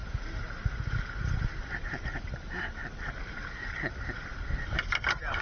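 Water splashing and sloshing as a fishing net is hauled and gathered by hand in the water, over a steady low rumble of moving water on the microphone; a few sharper splashes come about five seconds in.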